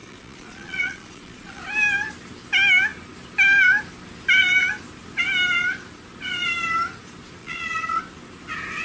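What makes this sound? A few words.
cat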